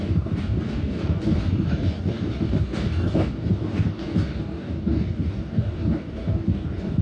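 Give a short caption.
Reunification Express passenger train (SE7) running along the metre-gauge North–South line, heard from on board: a loud, steady rumble with a dense, rapid clatter of wheels on the rails.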